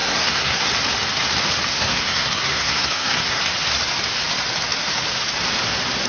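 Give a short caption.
O-gauge three-rail toy trains running on the layout: a steady metallic rolling hiss from the wheels on the track, with a faint low hum from the motors underneath.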